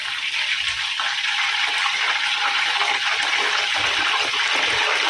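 Masala-coated Indian mackerel (bangda) shallow-frying in a pan of hot oil, sizzling steadily.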